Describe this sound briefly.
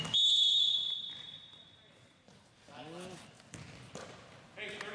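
Basketball game on an indoor hardwood court: the ball bouncing, short high sneaker squeaks, and players and spectators calling out.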